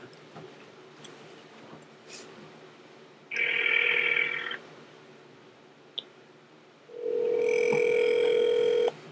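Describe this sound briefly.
Telephone ringback tone heard through the phone while a call is placed.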